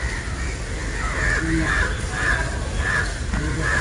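Birds calling over and over in short calls, about two a second, over a low background rumble.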